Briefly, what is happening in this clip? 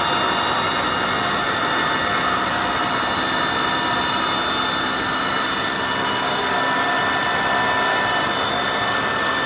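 Ultra Max JHS 1300 film slitter-rewinder running at speed, winding slit film onto rolls: a steady mechanical whirr with several constant high-pitched whining tones over it.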